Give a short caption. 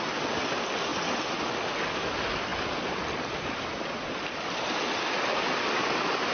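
Sea surf washing against a rocky shore: a steady rush of water that swells and eases slowly.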